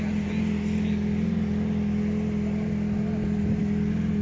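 Motorcycle engine idling steadily, with an even low hum that holds its pitch.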